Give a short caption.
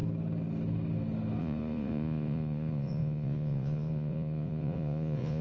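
A loud, steady drone from a live band's amplified rig: a low held tone with overtones that barely changes, swelling slightly, much like an idling engine.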